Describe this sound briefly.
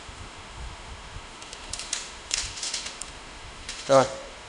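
A three-piece fishing rod being handled: a few scattered light clicks and rubbing sounds as it is turned in the hands.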